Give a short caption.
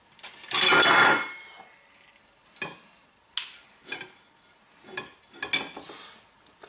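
Intermittent metallic clatter and rattling from the hot stainless-steel perforated drum of a small home coffee roaster being handled. There are short sharp clicks and a few longer rattles.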